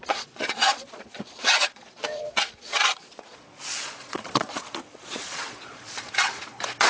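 Irregular scraping, rustling and knocking of sawdust and wood scraps being cleared up by hand, in short uneven bursts.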